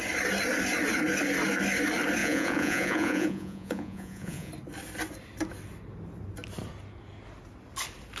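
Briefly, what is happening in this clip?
Handling noises as an air compressor's silencer is unpacked from its plastic wrap and screwed onto the pump head: plastic rustling, scattered clicks, knocks and scrapes.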